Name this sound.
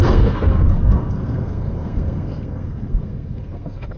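car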